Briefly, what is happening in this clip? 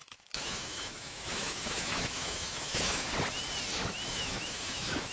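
Angle grinder running against wood as it carves a staff head.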